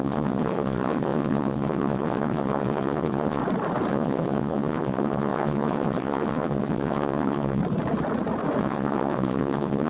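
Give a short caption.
Steady, loud rushing noise of wind and breaking surf, unchanging throughout, with no bird calls standing out.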